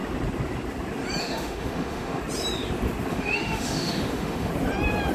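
Newborn Persian kitten mewing: about five short, high-pitched mews, each rising and falling in pitch, a second or so apart.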